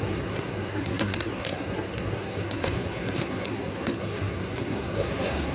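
A cardboard smartwatch box being handled: scattered light clicks and taps, several close together about a second in, over a steady low background rumble.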